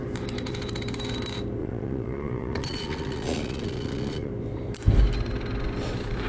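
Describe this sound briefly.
Close handling noise: hands rubbing, tapping and clicking a fisheye lens adapter, its cloth pouch and cardboard box, with a few sharper knocks, over a steady low hum.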